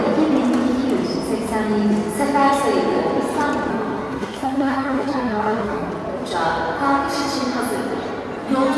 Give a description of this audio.
Recording of airport announcements for a flight to Istanbul. AB stereo recording made from internal mics of Tascam DR 100 MK III.